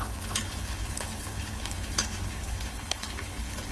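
Eggs frying in a hot frying pan: a steady, faint sizzle with a few small ticks and crackles scattered through it.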